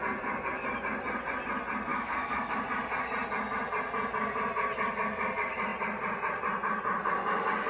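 O gauge model train, a streamlined Pennsylvania Railroad steam locomotive and tender, running past close by: a steady rumble of wheels and motor on the track with a fast, even pulse.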